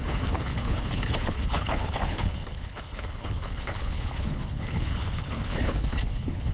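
Mountain bike riding fast down a loose dirt trail: heavy wind rumble on the camera's microphone over tyre noise, with frequent sharp clicks and knocks from the bike rattling over the ground.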